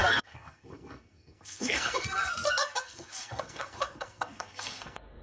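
A person laughing in a run of short bursts and chuckles, after a brief loud sound that cuts off about half a second in.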